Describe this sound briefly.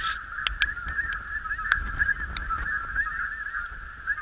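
A dense, continuous chorus of snow goose calls, many overlapping high calls running together without a break.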